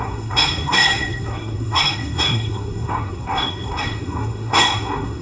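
Graphite pencil (a Staedtler Mars Lumograph 4B) scratching on drawing paper in short, quick strokes, about two to three a second, as fine detail is shaded in, with two louder strokes about half a second in and near the end. A steady low hum sits underneath.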